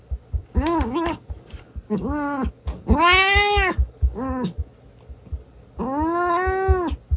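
Domestic cat meowing repeatedly: about six calls, the longer ones rising and falling in one arch, the shorter ones brief and wavering.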